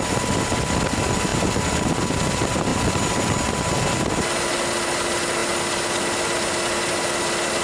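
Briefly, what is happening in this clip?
Steady aircraft engine drone with a constant high whine.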